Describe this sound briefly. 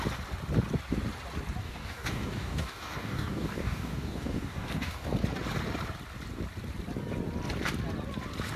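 Wind buffeting the microphone in a gusty low rumble over the sea, with faint voices in the background.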